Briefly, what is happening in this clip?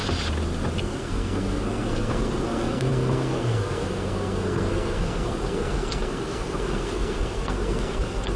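Car cabin noise while driving in heavy rain: a steady engine and road rumble whose pitch shifts as the car speeds up and slows, with scattered faint ticks of rain on the windshield.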